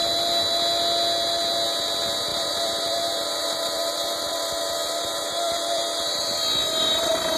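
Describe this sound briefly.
A CNC-mounted wood router spins a 1/4-inch flat-end bit cutting MDF with a steady high whine.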